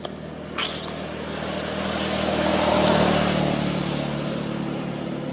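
A motor vehicle passing by: its engine hum grows louder to a peak about two and a half seconds in, then fades away. A sharp click and a brief rustle come near the start.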